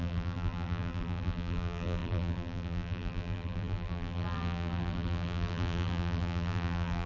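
Steady low rumble of a motorbike engine idling close by.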